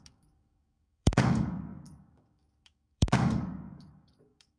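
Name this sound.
pistol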